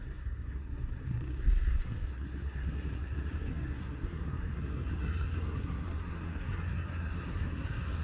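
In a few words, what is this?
engine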